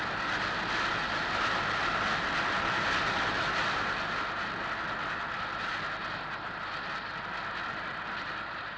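Southern Pacific AC-11 cab-forward articulated steam locomotive hauling its train, a loud, steady, dense rush of exhaust and running train with no separate beats standing out.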